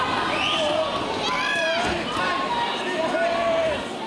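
Boxing crowd in a hall shouting and cheering during an exchange of punches: many voices call out at once over a steady din, with one high shout standing out about halfway through.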